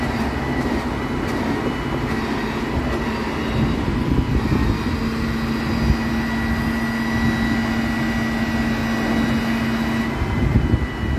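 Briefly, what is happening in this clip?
Boom crane running steadily while lowering a steel beam: a continuous engine drone with a thin, high whine from the hydraulics.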